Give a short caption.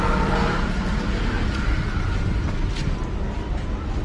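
Street ambience: a steady rumble of car traffic on the road alongside.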